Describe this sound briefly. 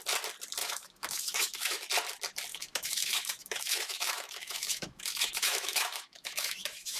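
Plastic shrink-wrap and foil packs of Panini Prizm basketball cards crinkling and tearing as the hobby boxes are unwrapped and the packs handled. It is a continuous crackle with many sharp rustles.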